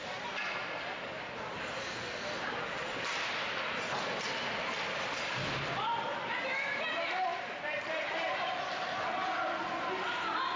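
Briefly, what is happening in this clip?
Ice hockey game sounds: spectators talking and calling out throughout, with scattered sharp knocks of puck and sticks against the boards and ice.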